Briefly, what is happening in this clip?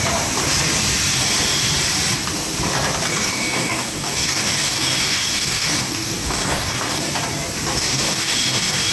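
Automated fiber laser spot welding and assembly machine for cellphone connectors running on its cycle: a steady hiss of air and machinery.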